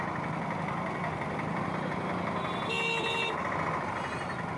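Dense, slow motorcycle and scooter traffic, many small engines running close by, with a vehicle horn sounding once for about half a second around three seconds in.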